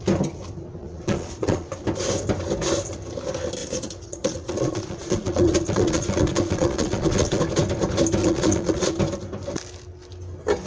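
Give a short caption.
Cabbage being shredded on a plastic mandoline slicer over a stainless steel bowl.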